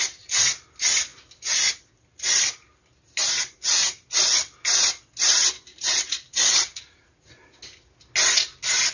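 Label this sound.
spray can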